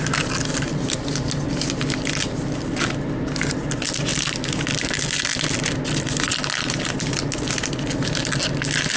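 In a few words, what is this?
card pack wrapper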